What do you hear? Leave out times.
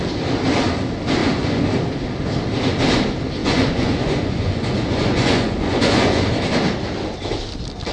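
Tobu 50000 series electric train running at speed, heard from inside the passenger car: a steady rumble of wheels on rail with repeated clacks.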